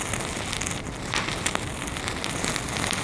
Sound effects > Objects / House appliances
Lighting insence burner charcoal
Lighting up the charcoal for an incense burner ceremony.
burner, burning, ceremony, charcoal, crackling, fire, insence, lighting